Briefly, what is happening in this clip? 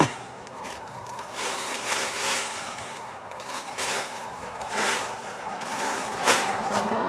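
Irregular crackling rustles and scrapes as the compost pile is opened up.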